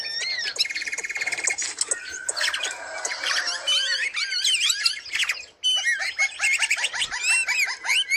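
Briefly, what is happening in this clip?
Several small songbirds singing and chirping at once, a dense chorus of quick warbles, trills and whistled notes that overlap and pause briefly a few times.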